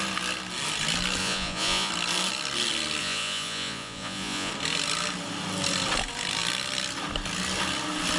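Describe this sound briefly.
Demolition derby car's engine revving up and dropping back again and again as it drives and reverses, heard from inside the stripped cabin, with a few knocks from impacts.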